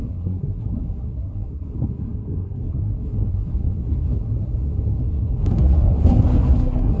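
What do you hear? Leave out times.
Engine and road rumble heard from inside a moving community bus, with a few knocks and rattles.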